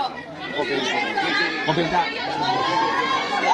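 A crowd of many voices shouting and talking over one another as a scuffle breaks out.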